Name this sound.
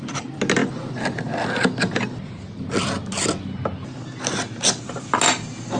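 wood blocks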